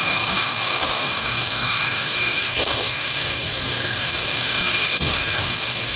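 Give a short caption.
Oliebollen dough fritters deep-frying in a pot of hot oil, giving a steady sizzle, with a few light clicks spread through it.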